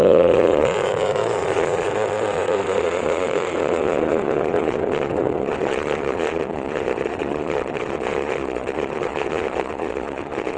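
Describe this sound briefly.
A car engine revving up as it accelerates.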